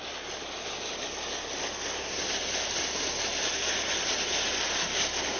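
Pond aerator churning the water surface: a steady rush of splashing water, growing slightly louder, over a low steady hum.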